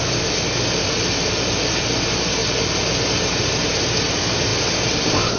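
Water running steadily from a kitchen faucet into the sink, then shut off just before the end with a short click.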